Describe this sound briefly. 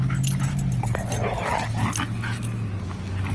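Dogs wrestling in rough play: a long low growl runs through.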